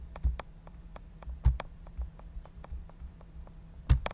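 Computer mouse clicking repeatedly while the slide-show pen menu is being worked: short sharp clicks a few times a second, with three louder ones, over a faint steady hum.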